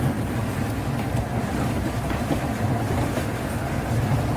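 Small open boat's outboard motor running steadily at low speed, a low even hum over a steady hiss of wind and water.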